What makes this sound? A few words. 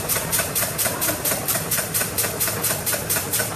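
sieve shaker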